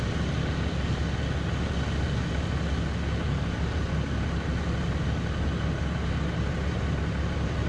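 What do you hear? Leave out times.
Ram pickup's Cummins inline-six turbo-diesel idling steadily, a low, even running sound with no change in pace.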